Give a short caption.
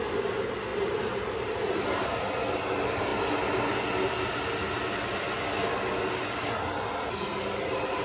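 Somoya hand-held hair dryer running steadily, blowing air on hair being worked with a round brush.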